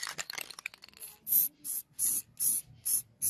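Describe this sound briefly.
Aerosol spray-paint can hissing in repeated bursts.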